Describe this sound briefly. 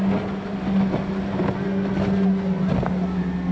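Single Mercury 200 hp outboard on a Boston Whaler running at speed, a steady engine drone over the rushing wash of the hull through the water.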